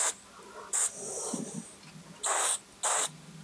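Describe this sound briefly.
Short hissing spritzes from a spray bottle of Starbond CA glue accelerator, about five in quick, irregular succession, misting freshly applied super glue to speed its cure.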